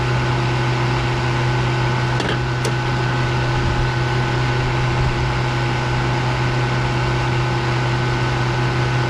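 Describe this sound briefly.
Steady mechanical hum of a running electric motor, such as pool equipment or an air-conditioning unit, at an even level throughout.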